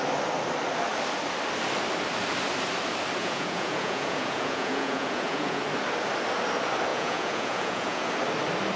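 Steady rushing of surf and sea water washing over rocks in a sea cave.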